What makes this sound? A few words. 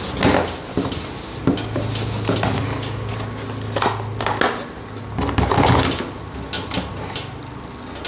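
fan parts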